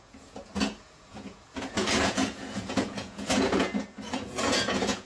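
Stainless-steel cookware clattering as a pot lid is got out from among other pans: one knock about half a second in, then a run of metal clanks and rattles for about three seconds.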